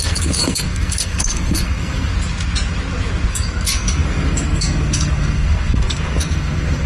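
Small metal clinks and ticks of J-bolts, washers and nylon lock nuts being handled and fitted at a sailboat's steering wheel, coming in two clusters, over a steady low rumble of wind on the microphone.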